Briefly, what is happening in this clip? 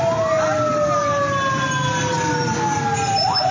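Vehicle siren wailing over and over.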